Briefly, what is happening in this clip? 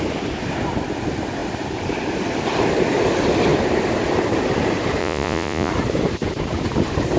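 North Sea surf breaking and washing up the sand as the tide comes in.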